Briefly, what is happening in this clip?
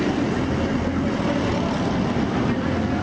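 Several small arena race cars' engines running together around the track, a steady loud mechanical din inside the arena hall.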